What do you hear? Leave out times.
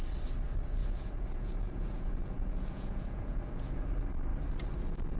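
Car travelling along a road, heard from beside its open side window: steady road and engine noise under a heavy rumble of wind on the microphone.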